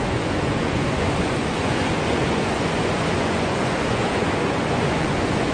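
Steady, even hiss of sea surf washing on the shore.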